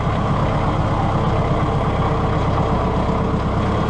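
Compact tractor engine running steadily as the tractor drives with its front loader raised.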